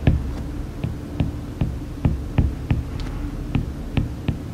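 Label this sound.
stylus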